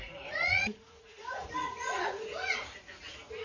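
Children's high-pitched voices chattering and exclaiming in short bursts with brief pauses, with a loud outburst shortly before the end.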